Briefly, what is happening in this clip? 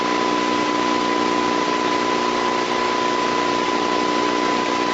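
Steady hiss of an old videotape soundtrack with a steady high whine and a low hum underneath, unchanging throughout; no other sound comes through.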